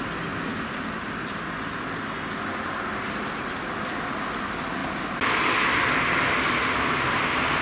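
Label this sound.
ambient noise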